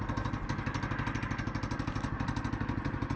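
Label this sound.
dog, go-kart engine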